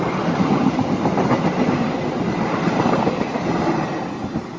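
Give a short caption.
CC 201 (GE U18C) diesel-electric locomotive hauling a passenger train past.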